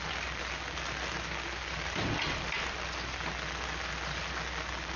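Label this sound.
background noise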